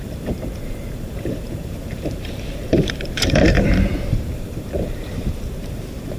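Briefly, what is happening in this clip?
Water lapping and sloshing against a plastic kayak's hull, a low steady rumble, with scattered short knocks.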